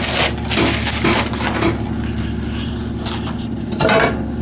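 Paper rustling as the paper interleaf sheet is peeled away from a sheet of wax foundation. It is loudest at the start, with a few softer rustles and a short sharp rustle about four seconds in.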